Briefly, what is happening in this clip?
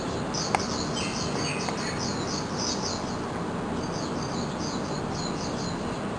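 Outdoor nature ambience.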